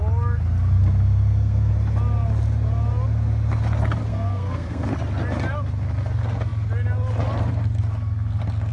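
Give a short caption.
Pickup truck's engine running low and steady as the truck crawls over rock ledges.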